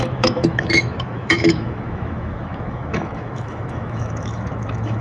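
Metal clinks and knocks of a wrench working the pipe fittings of an electric water pump: a quick run of sharp clinks in the first two seconds and one more about three seconds in, over a low steady hum.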